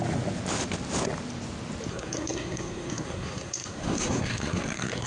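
A few short, soft rustles and knocks of a handheld phone being moved about, with quiet between them.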